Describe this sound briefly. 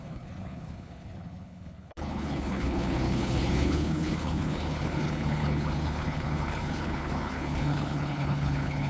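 Tractor diesel engines, a Case IH Magnum 315 and a New Holland TM190, running hard under load as the Case tows the stuck New Holland and its loaded grain trailer.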